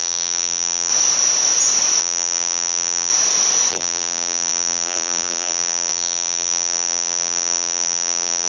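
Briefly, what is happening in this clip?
A continuous high-pitched insect trill holds steady throughout, with scattered short bird chip notes and several brief runs of rapid clicks.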